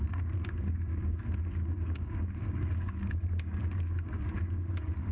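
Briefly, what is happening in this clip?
Steady low wind and road rumble picked up by a GoPro action camera mounted on a bicycle's seat post as the bike rolls along a paved road, with a few small knocks from bumps.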